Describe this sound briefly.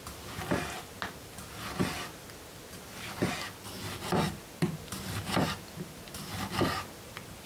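Kitchen knife slicing a tomato on a wooden cutting board.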